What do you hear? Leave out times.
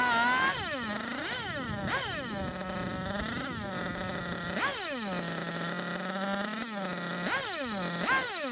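.28 nitro RC buggy engine running on the bench with its tuned pipe while its carburetor is tuned. It holds a steady high idle, broken by quick throttle blips that rise and fall in pitch.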